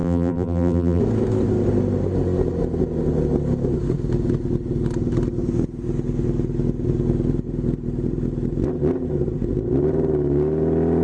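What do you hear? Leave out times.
Honda Hurricane 1000 motorcycle's inline-four engine heard close from the tail.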